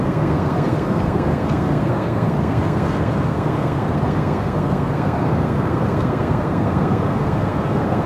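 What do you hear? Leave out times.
Steady low rumble of the cruise ship Oriana's machinery carried across the harbour water.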